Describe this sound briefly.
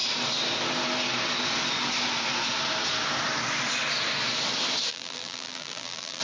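Peanut air blancher line running: a steady, loud machine din with a rushing hiss and a few constant hums.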